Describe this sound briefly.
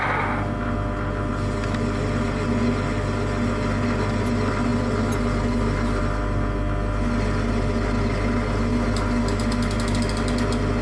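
Mini mill's spindle motor running steadily while a twist drill bores into a small brass part.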